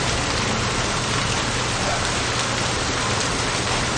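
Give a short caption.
Steady rain falling on shallow water, a dense even patter of drops.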